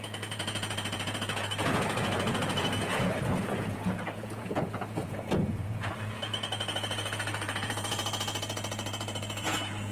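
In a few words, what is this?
hydraulic breaker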